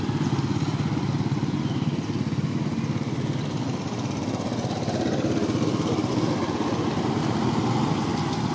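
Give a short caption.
An engine running steadily.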